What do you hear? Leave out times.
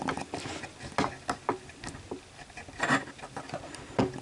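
Small screwdriver turning tiny screws into the top plate of a Betamax video head drum: irregular sharp clicks and taps with faint scraping as the tip seats in the screw heads and the screws snug down against the metal.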